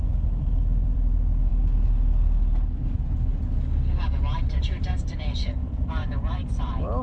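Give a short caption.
Semi-truck's diesel engine and road noise heard from inside the cab while driving.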